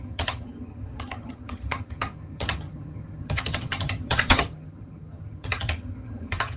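Computer keyboard being typed on: irregular keystroke clicks, some in quick runs, over a faint steady low hum.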